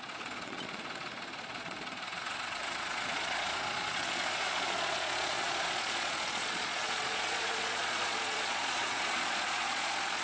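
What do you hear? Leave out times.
New Holland TT55 tractor's diesel engine running steadily under load as it drives a rotary tiller through wet paddy mud.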